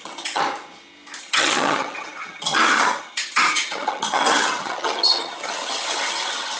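A hard plastic toy ball being handled and twisted open, with plastic clattering and wrapper crinkling in several short sharp bursts over the first few seconds, then a steadier rustle.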